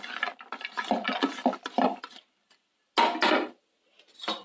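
Sliced jackfruit seeds sliding off a ceramic plate into an earthenware pot, a run of small knocks and clicks. Then two louder clatters of dishware being handled, the second with a short ring.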